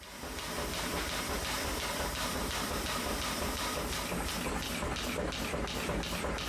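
Power hammer running with a steady hiss, striking red-hot steel between its dies in a regular rhythm that grows sharper from about halfway, roughly three blows a second.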